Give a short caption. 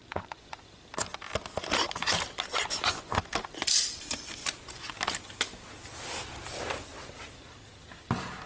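Cardboard box and packaging being handled and opened: three spells of rustling and crinkling.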